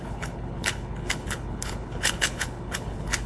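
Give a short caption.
Plastic 4x4 speed cube being turned fast by hand: rapid, irregular clicking and clacking of its layers, in quick flurries with short pauses.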